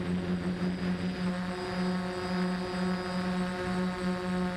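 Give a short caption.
DJI F450 quadcopter's motors and propellers whining, heard loud and close from a camera mounted on the drone.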